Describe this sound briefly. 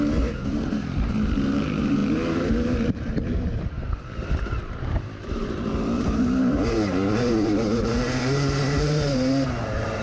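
Yamaha YZ250 two-stroke dirt bike engine being ridden hard, its pitch rising and falling over and over as the throttle is opened and closed, with wind and riding noise from the helmet-mounted camera.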